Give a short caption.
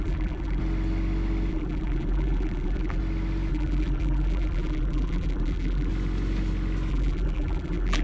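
A Bobcat E10 mini excavator's three-cylinder diesel runs steadily under digging load. Its bucket gives several sharp knocks and clanks as it cuts into the dirt and roots.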